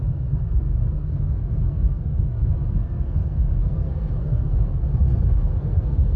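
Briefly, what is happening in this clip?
Steady low rumble of a car driving on a wet, slushy road, heard from inside the cabin: tyre and road noise, with a few faint ticks.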